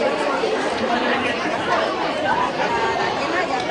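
Indistinct chatter of many children talking at once, a steady murmur of overlapping voices with no single voice standing out.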